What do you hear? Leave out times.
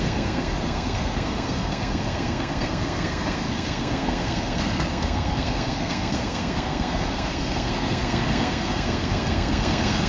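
Freight train of ethanol tank cars rolling past, the steel wheels running steadily over the rails with a constant rumble.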